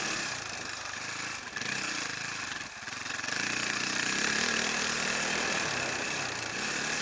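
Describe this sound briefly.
Enduro motorcycle engine running hard, its revs rising and falling as the throttle is worked.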